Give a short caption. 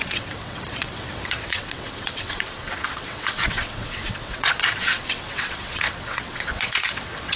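Irregular small clicks, crackles and rustles of close hand work on wiring.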